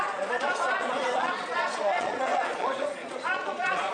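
Several people talking and calling out at once in a large hall: the overlapping chatter of spectators and coaches around a jiu-jitsu match.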